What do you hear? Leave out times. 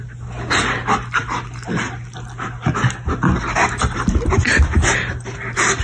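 An Alaskan Malamute and a Newfoundland puppy play-wrestling: irregular bouts of panting and scuffling, a steady low hum underneath.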